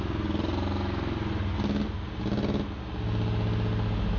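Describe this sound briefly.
Triumph Spitfire 1500's four-cylinder engine running loud through a homemade straight-through exhaust with one silencer box.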